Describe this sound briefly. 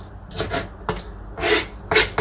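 Kitchen knife chopping tomato on a wooden cutting board.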